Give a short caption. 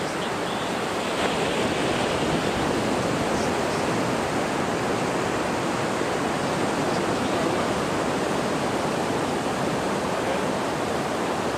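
Ocean surf breaking and washing in, a steady, loud rushing noise with no distinct crashes.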